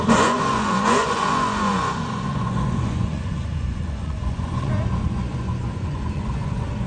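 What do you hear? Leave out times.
A 4th-generation Pontiac Trans Am's LS1 V8 idles with a steady rumble.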